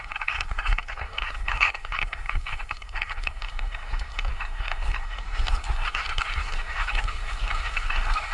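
Santa Cruz Nomad mountain bike descending dry dirt singletrack at speed. Heavy wind rumble on the microphone runs over a constant clatter of tyres on dirt and the bike rattling over bumps.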